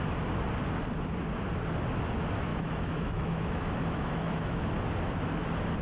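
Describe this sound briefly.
Single-engine propeller airplane in steady cruise, heard as a loud rush of airflow buffeting an outside-mounted camera, with a steady low drone from the engine and four-bladed propeller underneath.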